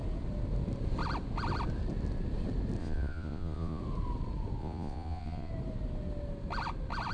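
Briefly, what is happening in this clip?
Emergency escort siren.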